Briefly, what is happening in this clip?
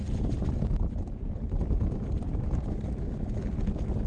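Santa Cruz Bronson mountain bike riding fast down a dirt trail: wind rushing over the bike-mounted camera's microphone, with tyres on dirt and an irregular clatter of the bike over bumps and roots.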